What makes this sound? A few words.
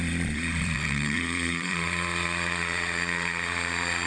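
paramotor engine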